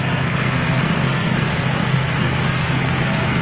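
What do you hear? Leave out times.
A boat's engines running steadily while it is underway, a constant low drone.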